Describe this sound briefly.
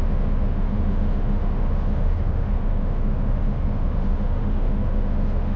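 2018 Mercedes Actros truck on the move, its diesel engine running with a steady low drone under road and tyre noise.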